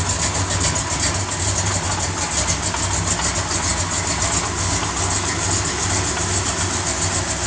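Chevrolet 454 big-block V8 with a Holley four-barrel carburetor running at low speed, near idle, with a steady, even exhaust pulse as the Corvette rolls past and turns.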